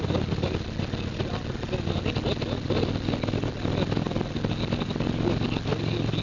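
Motorcycle engine running steadily at cruising speed, heard from the passenger seat, with wind buffeting the helmet-mounted microphone.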